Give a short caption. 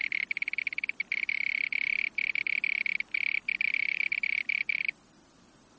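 A dense, steady chorus of frogs calling at a high pitch.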